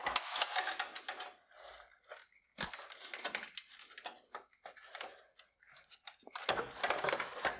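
Black plastic bezel and trim of a Mercedes-Benz CLA LED headlight being pried and pulled off the housing: a run of sharp plastic cracks and clicks. The crackling is densest at the start, about two and a half seconds in, and again near the end.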